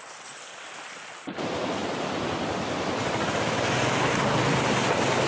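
A quiet hiss at first. After a cut about one and a half seconds in comes loud rushing and splashing water as a dual-sport motorcycle rides through a rocky stream and goes down in the water, its engine faintly running under the water noise.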